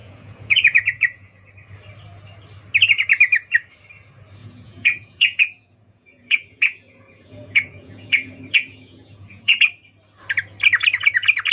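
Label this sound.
bulbul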